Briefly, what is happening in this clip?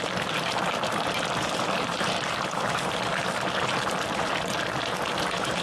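Pot of soy-braised chicken with glass noodles boiling steadily in its thick soy sauce, a continuous bubbling hiss.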